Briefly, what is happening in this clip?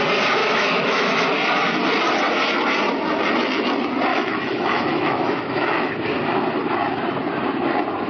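Loud, steady jet roar of a CF-18 Hornet fighter's twin General Electric F404 turbofans as it climbs steeply away after takeoff.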